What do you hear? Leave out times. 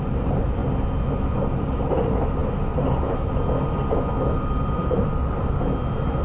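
Running noise of a JR West 681-series electric limited-express train heard inside a motor car: a steady rumble of wheels on rail, with a faint, steady high tone.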